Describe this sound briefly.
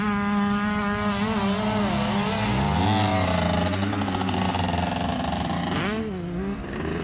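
Motocross dirt bike engines running on the track, the revs rising and falling.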